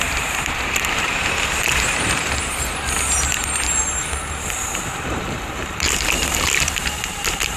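Riding noise picked up by a bicycle-mounted camera in city traffic: a steady low rumble of road and wind, broken by sharp rattles and knocks. There is one loud knock about one and a half seconds in and a cluster of them near the end.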